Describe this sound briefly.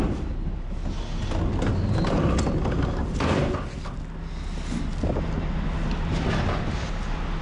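Heavy truck running with a steady low hum.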